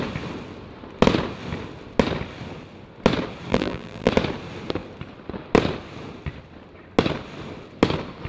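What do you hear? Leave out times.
A 49-shot, one-inch fireworks battery (cake) firing shot after shot.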